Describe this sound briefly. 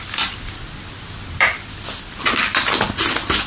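A stirring stick scraping and tapping in a mixing cup of epoxy resin tinted with pigment powder.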